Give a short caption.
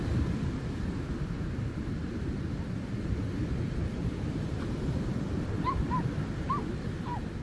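Wind buffeting the microphone over the wash of breaking surf.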